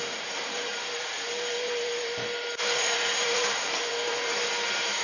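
Cordless stick vacuum running steadily on a tiled floor, a constant motor whine with a steady hum under the rushing air. It steps slightly louder about two and a half seconds in.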